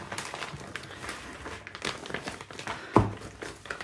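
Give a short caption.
Thick clear plastic packaging crinkling and crackling as it is pulled and worked open by hand.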